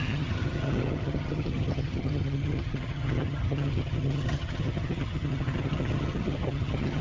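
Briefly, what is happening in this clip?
Adventure motorcycle running at low trail speed on a dirt track, with wind buffeting the camera microphone.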